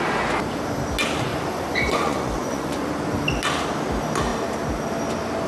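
Badminton racket striking a shuttlecock: four sharp hits spaced about one to two seconds apart, over faint steady hall noise.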